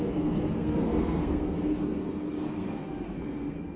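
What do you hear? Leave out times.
Prague metro train running away down the tunnel, its rumble and motor hum slowly fading as it recedes.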